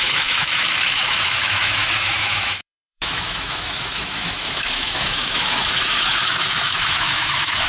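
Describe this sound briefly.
Lego trains rolling on plastic track: a rattling hiss of wheels on the rails that swells as a train nears.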